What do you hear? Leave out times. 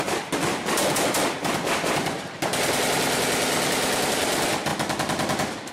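Automatic gunfire at close range: rapid bursts of shots.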